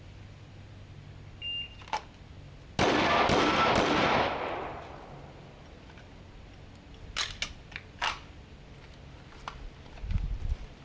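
A shot timer gives one short high beep, and about a second later a semi-automatic pistol fires a rapid string of shots lasting just over a second, with echoes trailing off. A few sharp clicks follow several seconds later.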